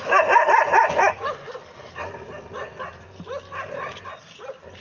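Street dogs barking and yelping: a dense burst of overlapping barks in the first second or so, then lighter, scattered barks.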